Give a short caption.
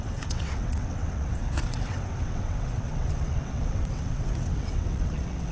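Knife cutting the pin bones out of a fish fillet on a wooden cutting board: a few sharp clicks and taps of the blade against the board, over a low rumble and a steady thin high whine.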